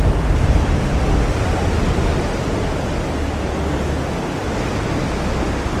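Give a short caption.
Surf washing and breaking on the beach, a steady rush of noise.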